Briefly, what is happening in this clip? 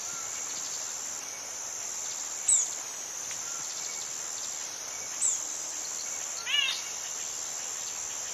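Rainforest morning ambience: a steady high insect drone.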